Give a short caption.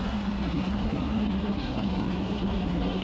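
Ford F-250 Super Duty's 6.7-litre Power Stroke V8 diesel running at low speed as the truck drives slowly through mud and puddles, a steady drone that wavers slightly in pitch. Wind buffets the microphone throughout.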